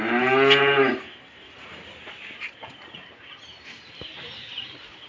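A dairy cow mooing once, a single low call of about a second that drops in pitch as it ends.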